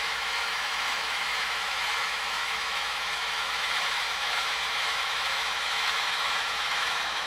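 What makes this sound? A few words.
telescope mount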